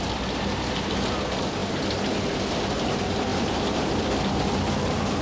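Steady rain falling: a faint, even hiss that slowly grows a little louder.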